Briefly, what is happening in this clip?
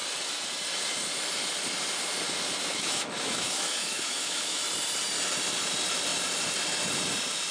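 Handheld power drill spinning a cylinder hone inside a Honda HRS21 mower engine's cylinder, its stones grinding the cylinder wall wet with WD-40 and cutting metal: a steady whir and hiss with a faint high motor whine.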